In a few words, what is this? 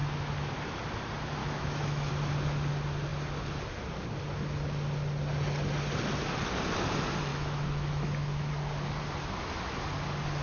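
ocean waves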